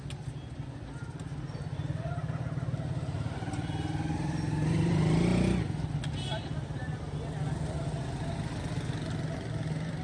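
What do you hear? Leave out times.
Busy market-street traffic: a steady rumble of engines and people's voices, with vehicle horns honking.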